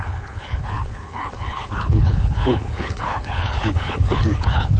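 Dogs barking, short barks in quick succession, over a steady low rumble.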